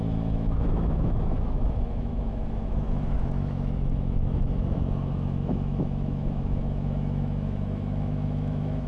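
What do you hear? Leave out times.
Yamaha Tracer 9 GT's three-cylinder engine running as the motorcycle rides along, heard from the bike itself.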